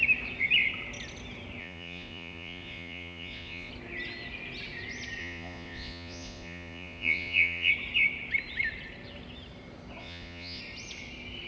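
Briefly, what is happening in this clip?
Small birds chirping in repeated quick clusters of high calls.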